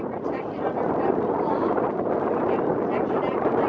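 Wind blowing over the microphone aboard an open tour boat, a steady rushing noise with the indistinct chatter of passengers under it.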